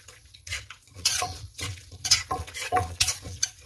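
Metal spoon and wooden pestle mixing a chili and enoki mushroom paste in an earthenware mortar: irregular wet scrapes and soft knocks against the clay, two or three a second.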